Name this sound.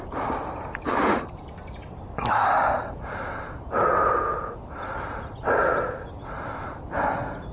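breathing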